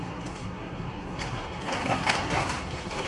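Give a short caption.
Caterpillar hydraulic excavator demolishing a masonry and timber building: its engine runs with a steady low hum while the grapple tears into the structure, with irregular crashing, crunching and scraping of falling debris.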